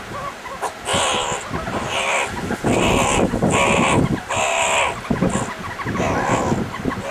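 Meerkats play-fighting, giving a quick run of about six harsh, rasping calls from about a second in, with a few fainter calls near the end.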